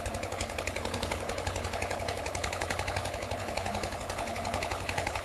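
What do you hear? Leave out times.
Engine of a road-tarring bitumen sprayer running steadily, with a constant whine over a fast, even chugging, as hot tar is sprayed onto the road.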